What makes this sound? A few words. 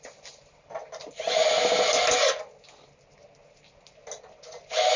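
power drill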